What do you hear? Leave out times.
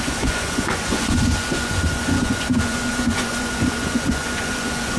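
Camcorder handling noise: irregular soft low knocks and a few sharp clicks as the camera is carried along, over a faint steady high whine.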